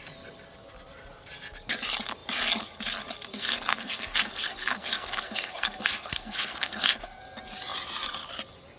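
Metal spatula scraping and stirring a coarse ground spice mix into oil in a metal wok, in quick repeated strokes that start about one and a half seconds in and ease off near the end.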